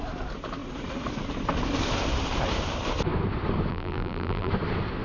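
Electric mountain bike rolling over a rough, leaf-strewn dirt trail: a steady rumble of tyres and rattling bike parts, with scattered small ticks.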